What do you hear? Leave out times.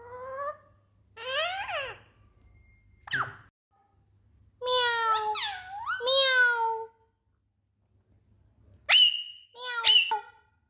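Alexandrine parakeet chattering in short, speech-like phrases with rising and falling pitch, broken by pauses.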